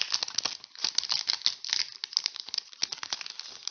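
Thin clear plastic packaging crinkling and crackling in rapid bursts as it is pulled open by hand to get at a sheet of vinyl stickers, easing off near the end.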